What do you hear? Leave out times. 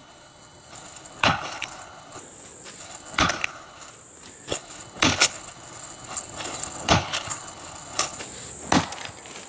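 Axe chopping into a standing tree trunk, clearing out the front felling notch above a crosscut-saw kerf.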